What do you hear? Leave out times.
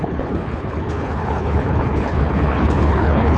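A CSX freight train's diesel locomotives passing close by, their engines running with a deep, steady drone.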